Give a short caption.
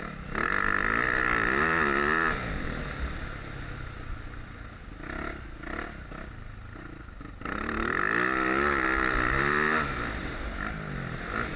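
Motocross bike engine revving hard in four long pulls, its pitch rising and falling through the gears. It drops back to a quieter run between the pulls.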